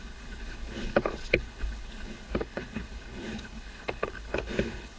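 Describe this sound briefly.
Mountain bike descending a dirt singletrack trail: a steady low rumble of tyres and air on the helmet camera.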